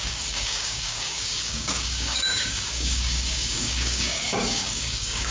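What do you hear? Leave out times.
Metal spoons scraping and clinking against ceramic bowls of bubur sumsum, with a few sharper clinks.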